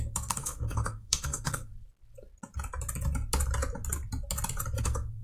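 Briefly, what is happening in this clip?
Computer keyboard typing.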